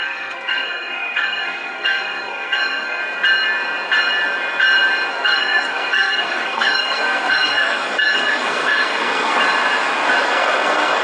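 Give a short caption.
Amtrak Pacific Surfliner passenger train passing, led by a Siemens SC-44 Charger diesel-electric locomotive.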